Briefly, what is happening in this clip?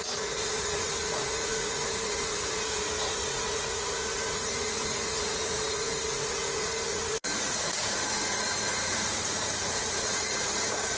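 Meccano model crawler tractor running.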